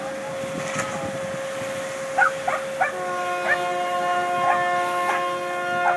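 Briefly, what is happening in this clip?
Several ship horns sounding together in one long held chord, saluting a ship launch.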